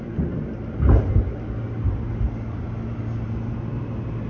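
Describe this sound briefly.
Alstom R160A subway car running through a tunnel: a steady rumble with a low hum.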